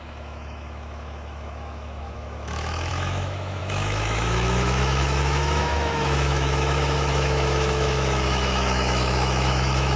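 Swaraj 855 FE tractor's three-cylinder diesel engine pulling a heavily loaded trolley. It runs low at first, then revs up over a couple of seconds about two and a half seconds in and holds at high revs under the load.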